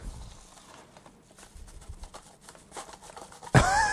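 A padded paper mailer being torn open and its wrapping handled: a run of faint paper rustles and small tearing crackles.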